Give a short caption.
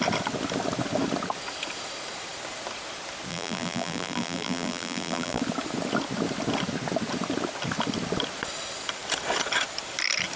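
Scuba regulator breathing heard underwater through a camera housing.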